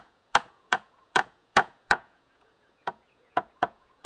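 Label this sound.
chopping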